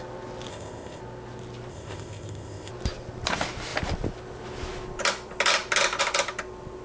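Steady hum from a running Tektronix 485 oscilloscope, with a few sharp clicks about three seconds in and a quick run of loud clicks and clatter about five to six seconds in as its front-panel switches and controls are worked.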